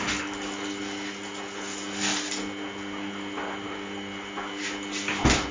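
Steady electrical hum with a few light knocks, and one louder thump about five seconds in.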